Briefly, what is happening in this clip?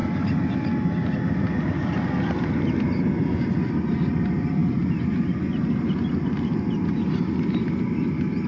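Traxxas TRX-4 1/10-scale crawler's stock electric motor and geared drivetrain running steadily as it crawls through brush: a steady low rumble with a thin, constant whine.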